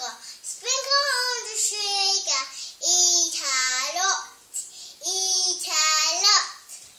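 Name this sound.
child singing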